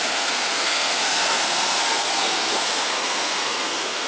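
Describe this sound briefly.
Small surf breaking on a sandy beach and washing up the shore.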